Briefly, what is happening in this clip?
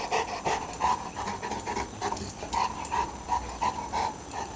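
St. Bernard puppy panting in quick, repeated breaths, with scattered light clicks.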